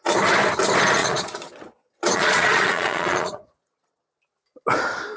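Tohatsu 3.5 hp outboard motor being pull-started. It catches three times, each time running roughly for about a second and a half before dying, and the third run is shorter. The motor is trying to start but won't keep running.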